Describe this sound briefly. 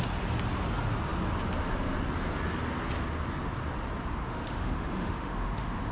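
Downtown street traffic: a steady low rumble of passing cars and engines, with faint scattered ticks through it.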